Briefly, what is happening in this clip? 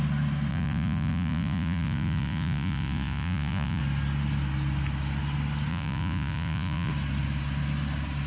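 Tractor engine running steadily while it tills a wet field.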